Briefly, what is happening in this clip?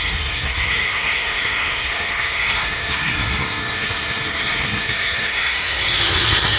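Jet turbofan engines of a four-engine BAe 146-family airtanker running as it taxis, a steady whine over a low rumble.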